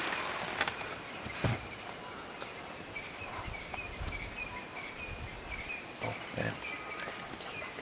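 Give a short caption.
Steady, high-pitched chorus of insects, with irregular knocks, scrapes and rustles as a leopard wrestles a nyala carcass on a fallen tree.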